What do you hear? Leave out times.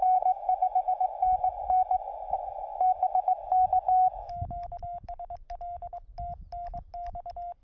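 Morse code (CW) tones at about 700 Hz from a Yaesu FT-818ND transceiver.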